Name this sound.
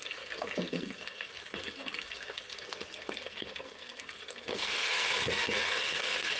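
frying food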